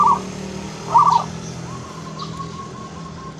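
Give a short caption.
Zebra dove cooing.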